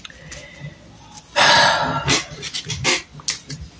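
Soft rustling and light clicks of a deck of oracle cards being handled as a card is drawn, with one louder, longer rush of noise about one and a half seconds in.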